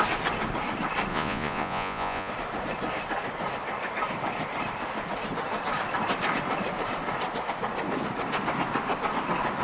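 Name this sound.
steam train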